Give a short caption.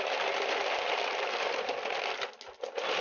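Ice cubes sliding out of a plastic tray and tumbling into a bucket of water.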